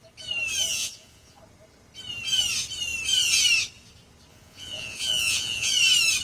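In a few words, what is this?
blue jay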